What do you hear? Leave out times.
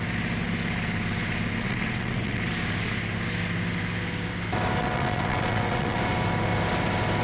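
Cog railway rotary snowplow working through deep snow.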